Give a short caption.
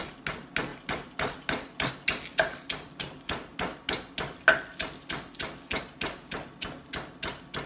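Pestle pounding garlic and dried chillies in a mortar.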